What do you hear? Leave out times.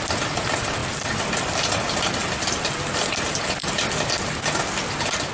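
Steady rain falling, with many close, distinct drops pattering and ticking over the hiss.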